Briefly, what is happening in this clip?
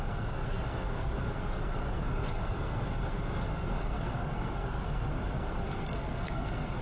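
Low, steady in-cabin hum of a 2005 Honda Civic's 1.7-litre four-cylinder engine as the car moves off slowly, with a couple of faint clicks.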